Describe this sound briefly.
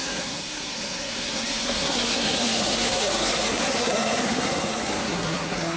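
Kei truck driving past.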